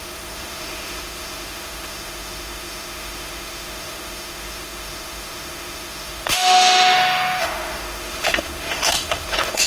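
A single shot from a Benjamin Bulldog M257 pre-charged pneumatic air rifle about six and a half seconds in: a sharp crack followed by a hissing, ringing tail of about a second. Two to three seconds later come a few sharp mechanical clicks, over a steady faint high buzz of insects.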